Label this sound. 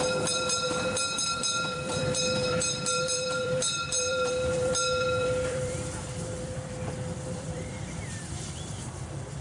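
steam locomotive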